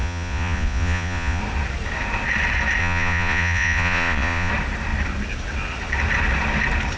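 Motor yacht under way at slow speed: a steady low rumble, with a hiss of water and wind that swells about two seconds in and again near the end.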